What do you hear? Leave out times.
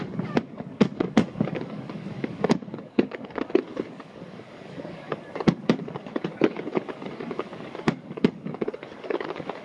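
Aerial fireworks shells bursting in a dense, continuous barrage.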